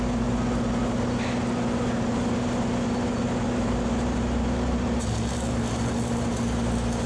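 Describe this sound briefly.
Stick (shielded metal arc) welding on a large steel pipeline joint: a steady crackling hiss of the arc over the steady drone of a running engine.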